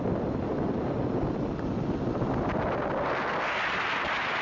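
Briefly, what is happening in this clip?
Wind blowing over the microphone of a camera on a moving electric scooter, with a steady noise underneath.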